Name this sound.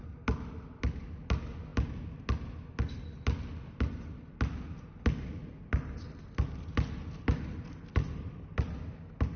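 basketball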